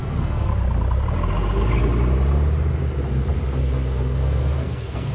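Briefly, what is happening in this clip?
Off-road 4x4 vehicle's engine running at low revs, its pitch rising and falling as the throttle changes.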